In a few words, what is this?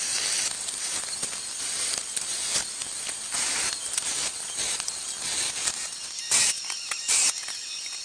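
drill press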